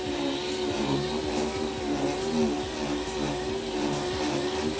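Random orbital sander running steadily against a bus's side skirt panel, sanding down body filler; its motor hum wavers slightly in pitch as the pad is pressed and moved over the panel.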